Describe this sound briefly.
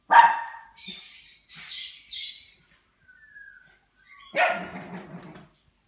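Small dog play-barking at a teddy bear.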